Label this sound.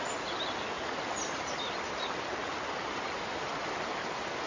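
stream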